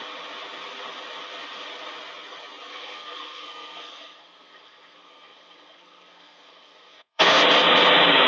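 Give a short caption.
Electric kitchen blender run in three loud bursts.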